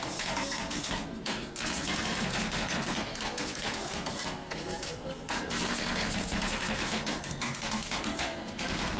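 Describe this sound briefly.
Two metal spatulas rapidly chopping and scraping on the metal cold plate of a fried (rolled) ice cream machine, breaking Kit Kat, Oreo and strawberry into the freezing ice cream base. A fast, continuous clatter of strikes with a few brief pauses.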